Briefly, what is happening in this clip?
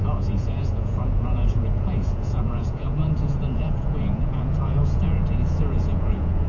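Car interior driving noise: a steady low engine and road-tyre drone at slow city speed, heard from inside the cabin, with indistinct voices in the background.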